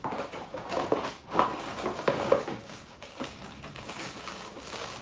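Rustling and crinkling of plastic wrap and cardboard packaging as accessories are pulled out of a camera box, irregular and crackly, with a few brief squeaks about half a second in and again halfway through.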